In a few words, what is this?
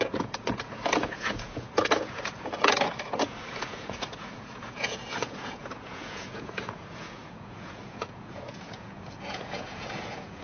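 trim handling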